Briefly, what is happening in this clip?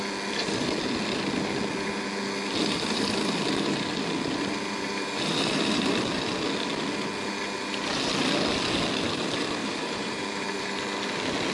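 Lathe motor running steadily while a handheld turning tool cuts a spinning crayon-wax bowl blank, a constant hum under the scrape of the cut.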